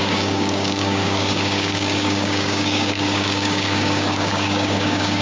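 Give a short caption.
Ram Vac HX12 hydro-excavation vac truck vacuuming through its suction tube while a water wand cuts soil in the hole. A steady low hum from the truck lies under a continuous rushing hiss of air, water and slurry being pulled up the tube.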